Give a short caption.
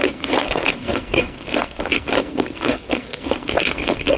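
Close-miked chewing of a mouthful of rice and shumai.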